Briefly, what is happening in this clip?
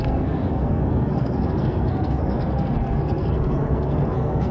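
Outdoor ambience: a steady low rumble with a faint hum, and faint, short, high chirps or clicks scattered through it.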